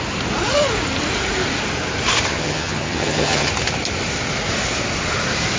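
Steady rush of a waterfall pouring over rock ledges into pools, with two brief clicks about two and three and a half seconds in.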